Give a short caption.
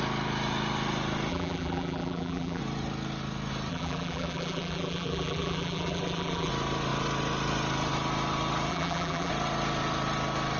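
Cub Cadet LTX1046 riding lawn mower engine running steadily as the mower is driven, its level swelling and easing a little.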